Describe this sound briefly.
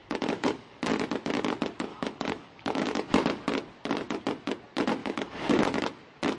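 Fireworks display going off in rapid succession: dense strings of sharp cracks and pops.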